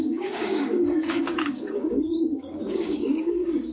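Many domestic pigeons cooing together, a low wavering coo that never stops, with a short stretch of hissy noise in the first couple of seconds.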